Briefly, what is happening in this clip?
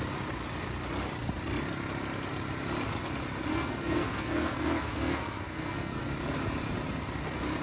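ATV engine running steadily under way, with little change in loudness throughout.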